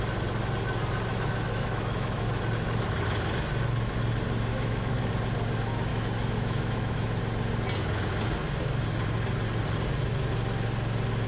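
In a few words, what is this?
tractor engine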